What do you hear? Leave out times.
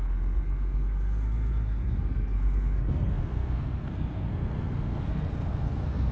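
Heavy diesel engines of dump trucks and a small bulldozer running steadily.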